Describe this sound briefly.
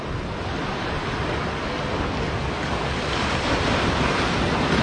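Small surf breaking and washing up on a sandy beach.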